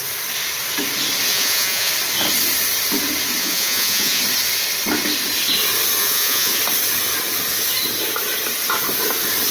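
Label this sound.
frying food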